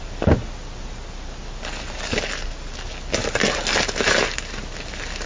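Crinkling and rustling of a wrapper being handled, in two spells about one and a half and three and a half seconds in, after one soft thump a little under half a second in.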